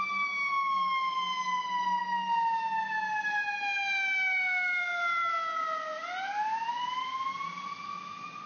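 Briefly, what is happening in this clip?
Mechanical siren wailing.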